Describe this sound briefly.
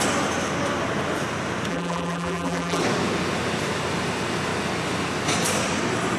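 Mobile gold trommel wash plant running: a steady mechanical rumble.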